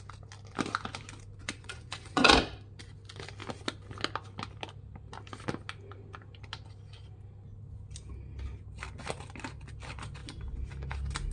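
Scissors snipping a jelly powder packet open while the packaging crinkles and rustles in the hands: a run of short clicks and crackles, loudest about two seconds in.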